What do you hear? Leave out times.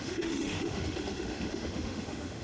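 Double-stack intermodal freight cars rolling past at close range, steel wheels rumbling and clacking on the rails.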